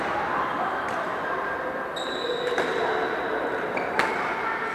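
Badminton rackets striking a shuttlecock in a doubles rally: three sharp hits about a second and a half apart, the last the loudest, in a large sports hall. A thin high squeak runs for about two seconds in the middle.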